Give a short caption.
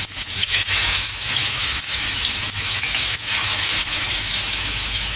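Marinated chicken skewers sizzling in hot vegetable oil in a frying pan as they are laid in one after another.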